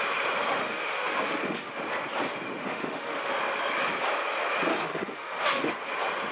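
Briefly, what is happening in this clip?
Freight train of cement tank wagons rolling slowly over a steel bridge, its wheels clicking and knocking over the rail joints.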